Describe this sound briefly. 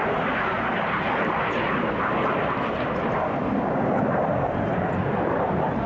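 A USAF Thunderbirds F-16 Fighting Falcon flying a display pass, its single jet engine making loud, steady jet noise throughout.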